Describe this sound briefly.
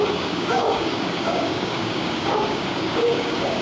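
Dog barking.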